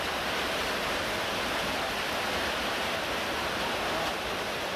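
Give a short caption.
Steady, loud rush of water with no breaks.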